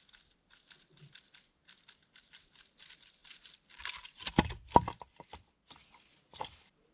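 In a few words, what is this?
brush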